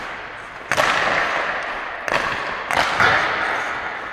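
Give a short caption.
Ice hockey shots.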